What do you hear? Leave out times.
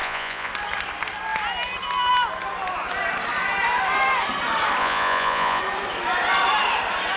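Basketball game sound on a gym floor: players running and a ball bouncing, with short squeaks of sneakers on the hardwood, under the chatter and shouts of the crowd in the stands. A steady low hum from the VHS recording runs beneath it.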